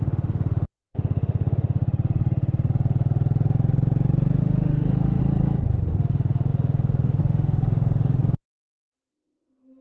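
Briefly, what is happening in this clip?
Motorcycle engine running steadily on the move, with a fast, even pulsing.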